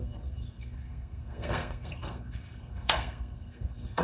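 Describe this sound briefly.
A few faint, scattered clicks and light knocks of metal car parts being handled and shifted by hand, over a low steady hum.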